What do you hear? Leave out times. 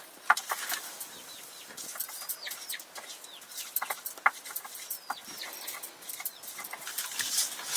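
Domestic chickens clucking and chirping.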